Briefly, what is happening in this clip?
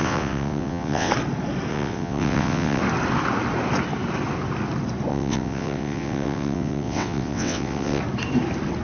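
Wind buffeting the microphone over shoreline water ambience, with scattered small clicks and splashes. Under it runs a low steady drone from the passing bulk carrier.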